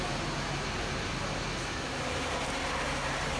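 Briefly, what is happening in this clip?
Steady vehicle engine rumble with traffic noise.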